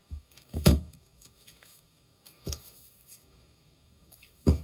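Four short knocks and bumps from hands and a plastic liquid-glue squeeze bottle working over a craft desk, the loudest about a second in and another near the end.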